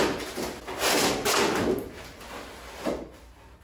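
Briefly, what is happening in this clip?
Old fiberglass being pried and torn off a surfboard's foam blank: irregular bursts of scraping, cracking and tearing, stopping abruptly several times.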